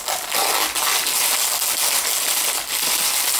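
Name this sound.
wrapping paper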